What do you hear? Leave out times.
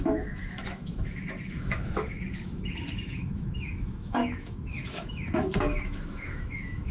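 Cloth rag rubbing and wiping along a 3/4-inch steel pipe as it is cleaned with acetone, with a few sharp knocks. Small birds chirp in the background.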